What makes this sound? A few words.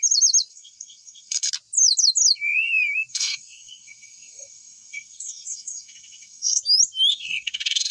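songbird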